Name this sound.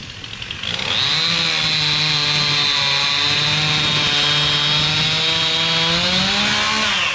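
engine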